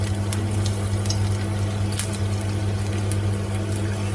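Garlic cloves sizzling gently in hot olive oil in a frying pan, with scattered small pops and crackles over a steady low hum.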